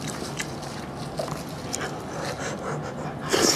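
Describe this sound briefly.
Close-up eating sounds: people chewing and sucking meat off a spicy sheep head, with small wet clicks.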